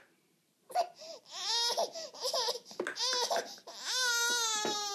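Baby crying: after a second of quiet, short whimpering cries that rise and fall in pitch, building to one long high wail near the end that cuts off suddenly.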